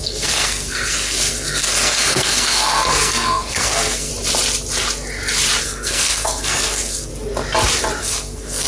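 A hand mixing a ground beef and lentil kebab mixture in a stainless steel bowl: soft, irregular rustling strokes.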